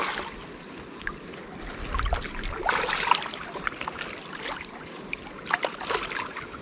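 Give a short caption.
A hooked fish splashing and thrashing at the water's surface while it is played on a spinning rod.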